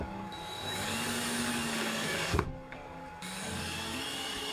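Cordless drill driving mounting screws into wood, in two runs of about two seconds each; each run starts with a rising whine as the motor spins up, and the first ends with a sharp knock.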